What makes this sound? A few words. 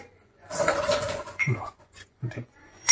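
kitchen vessel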